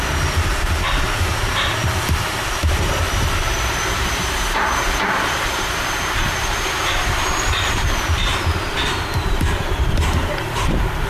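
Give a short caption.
Computer keyboard keys clicking at an irregular pace, a few strokes at a time, over a steady low background rumble.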